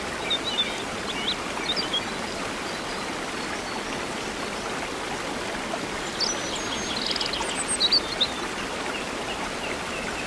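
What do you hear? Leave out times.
Nature ambience: a steady rush of running water.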